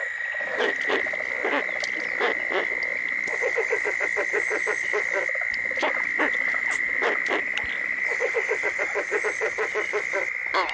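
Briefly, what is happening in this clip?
Night wetland sounds of frogs calling: a steady high-pitched chorus runs throughout.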